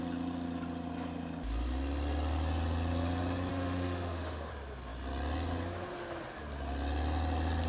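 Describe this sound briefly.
CAT D6R XL crawler bulldozer's diesel engine working.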